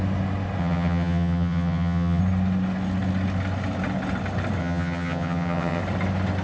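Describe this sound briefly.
Kubota DC-70Plus combine harvester running steadily while cutting rice: an even, low diesel engine drone with a regular pulse, over the broad rush of its cutting and threshing machinery.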